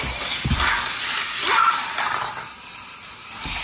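Small remote-control toy cars running on a plastic Hot Wheels loop track, a steady hiss with a few knocks, and a short loud sound a little under two seconds in.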